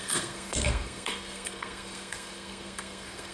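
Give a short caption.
Clicks and metallic clunks of a machined-aluminium 2x72 belt grinder being unlocked with its lever handle and swung from flat into the upright position.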